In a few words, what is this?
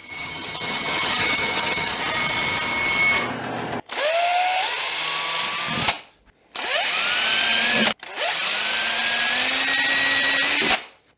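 cordless drill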